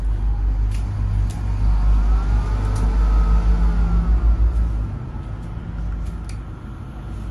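Deep bass rumble from a test track played loud through speakers driven by a PCM20 power amplifier. It swells and pulses in the middle and eases off near the end, with faint higher tones sliding over it and a few light clicks.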